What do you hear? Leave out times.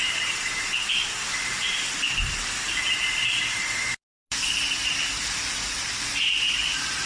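Frogs calling.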